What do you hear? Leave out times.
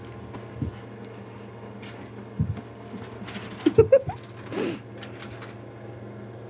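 Soft rustling and scattered light knocks from a cat pawing and shifting about on a fur stole on carpet, over a steady low room hum.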